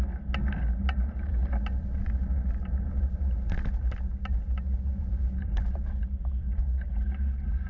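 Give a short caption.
Steady low rumble of wind and tyre noise on a camera mounted on a moving bicycle, with frequent clicks and rattles from the bike and mount over bumps.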